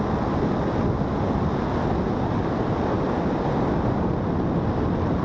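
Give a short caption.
Paramotor engine and propeller running steadily in flight, heavily mixed with wind buffeting the microphone.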